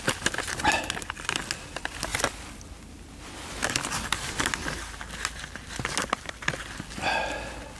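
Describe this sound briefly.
Crinkling and rustling of a food wrapper, with small sharp crackles in spells and short pauses, as butter and cheese are unwrapped and put on freshly baked bread.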